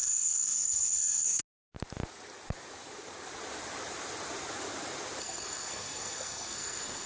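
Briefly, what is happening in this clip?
Jungle insects holding one steady high-pitched whine.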